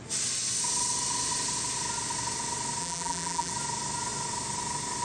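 Airbrush spraying: a loud steady hiss of air and paint that starts just after the beginning and cuts off just before the end. Beneath it, from about a second in, a steady high whine from the Sparmax airbrush compressor runs on after the spray stops.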